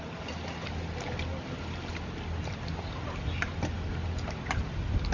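Cut vegetables being handled in a stainless steel bowl: scattered light clicks and rustles over a steady low rumble.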